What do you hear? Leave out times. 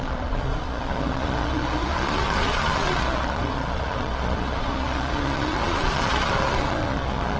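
StuG III assault gun on the move: a steady, loud rumble of engine and running gear.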